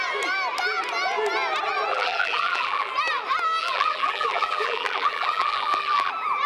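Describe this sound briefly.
A group of children cheering and shouting excitedly, many voices at once.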